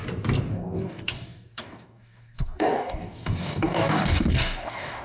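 Rear differential third member of a 1991 Toyota pickup being worked loose and slid out of the axle housing: metal scraping and clunking in two bouts, the second louder.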